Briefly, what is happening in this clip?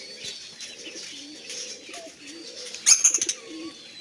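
A flock of lovebirds (Fischer's and black-masked) chattering.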